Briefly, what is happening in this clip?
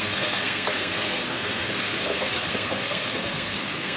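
Steady hiss of peas and potatoes in masala sizzling in a frying pan on a gas burner while a spatula stirs them.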